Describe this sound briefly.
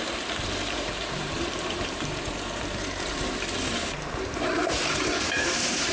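Soaked moong dal frying with onions and green chillies in hot oil in a large aluminium pot, a steady sizzle as the dal roasts in the oil for flavour.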